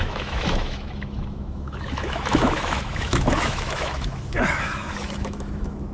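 A striped bass splashing at the surface beside the boat in several bursts as it is grabbed and lifted by the lure, over the steady low hum of a boat engine.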